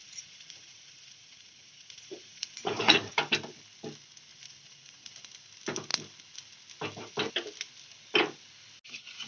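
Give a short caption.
Pancake batter sizzling in hot ghee in a nonstick frying pan.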